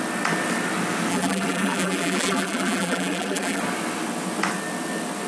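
Computer mouse clicking four times, sharp single clicks spaced a second or two apart, over a steady microphone hiss.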